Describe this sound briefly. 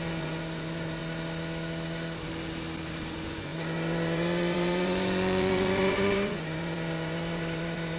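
Motorcycle engine heard from on the bike, under way.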